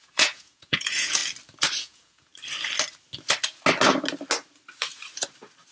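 Cardstock being handled and pressed down on a craft work mat: soft paper rustles and scrapes with scattered light clicks and taps. The loudest is a short cluster of knocks about three and a half seconds in.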